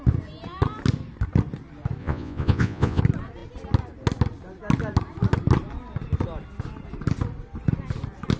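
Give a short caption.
Volleyballs being hit and bouncing on a dirt court: many sharp slaps and thuds in irregular succession, with players' voices in the background.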